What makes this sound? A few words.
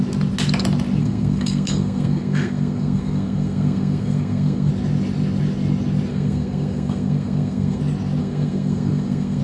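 pipe cutter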